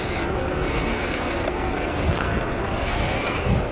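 Outdoor wind on the microphone: a steady, even rushing noise with no distinct events.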